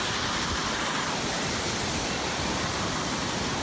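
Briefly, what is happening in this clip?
Steady rush of wind over the microphone on a moving beach land yacht, mixed with breaking surf.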